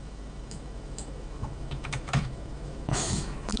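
A few faint computer mouse clicks at uneven intervals against near silence, then a short breath just before speech resumes at the end.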